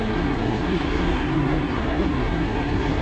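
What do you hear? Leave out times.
ATV engine running steadily under way.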